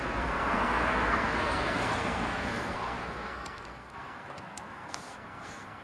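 Traffic noise from a passing vehicle, swelling and then fading away over about three seconds, followed by quieter city ambience with a few faint clicks.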